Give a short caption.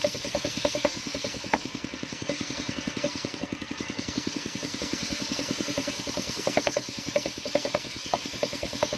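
Engine-driven circular sawmill running steadily, its engine giving a rapid, even knocking beat over a steady hum, while the large saw blade rips lengthwise through a coconut palm trunk.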